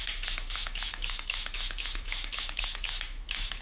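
Charlotte Tilbury Airbrush Flawless Setting Spray pumped in quick repeated squirts: a faint run of short mist hisses, about five a second.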